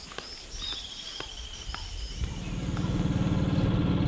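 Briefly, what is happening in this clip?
A small boat motor running steadily.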